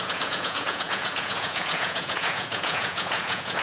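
Game-show prize wheel spinning: its metal pegs strike the pointer flapper in a rapid, even ticking of about ten clicks a second, slowing slightly as the wheel loses speed.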